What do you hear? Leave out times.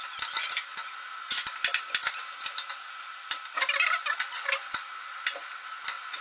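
Metal spoon stirring and scraping in a stainless steel pot, with many quick clinks against the pot and a light sizzle of garlic and small shrimp stir-frying.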